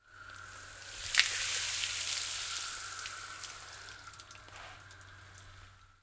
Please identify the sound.
water sea spray E03
A hose spray nozzle spraying while passing the mic. Can be used as sweetener for sea spray hitting the deck of a ship.
hose, sea-spray